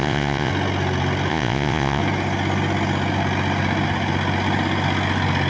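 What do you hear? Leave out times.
Mahindra 275 DI TU Plus tractor's three-cylinder diesel engine running steadily as it pulls cage wheels through a flooded paddy field.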